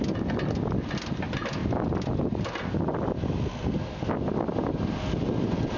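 Chairlift running through its bottom station, the machinery rumbling with irregular clacks and rattles as the chair rides in, over wind noise on the microphone.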